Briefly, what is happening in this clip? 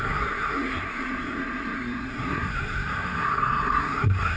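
Snowmobile's two-stroke engine, fitted with an 880 big bore kit and being broken in, running under load with the revs rising and falling.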